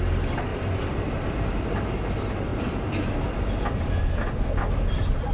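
Inside a bus on a broken asphalt road: the engine's steady low drone, with the body and fittings rattling and knocking irregularly over the bumps.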